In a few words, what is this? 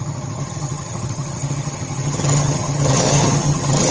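motorcycle engine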